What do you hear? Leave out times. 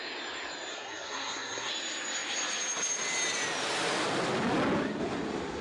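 F-16 fighter jets making two low passes. Each pass is a high-pitched turbine whistle that comes in suddenly and builds to a loud jet roar.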